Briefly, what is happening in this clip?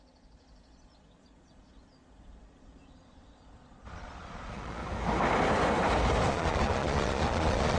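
Birds chirp over quiet outdoor background.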